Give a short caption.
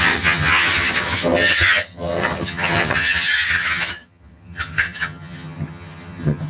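Metallic clinks and clatter of objects being handled and set down.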